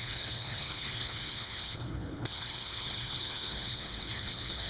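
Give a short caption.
Gravity-feed spray gun hissing as it atomises high-build primer surfacer with compressed air.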